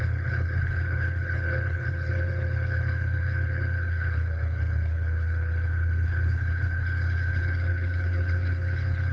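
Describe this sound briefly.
Evinrude E-TEC 150 HO two-stroke outboard running at speed, over the rush of its wake.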